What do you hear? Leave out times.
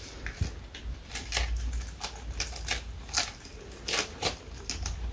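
Guinea pigs biting and tearing crisp iceberg lettuce leaves.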